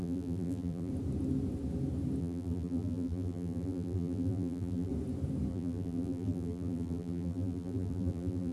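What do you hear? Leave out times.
A steady low hum with some rumble, even throughout, with no distinct events.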